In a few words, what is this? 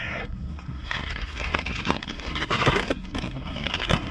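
cat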